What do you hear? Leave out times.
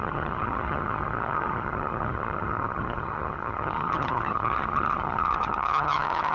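Car at speed with steady road noise.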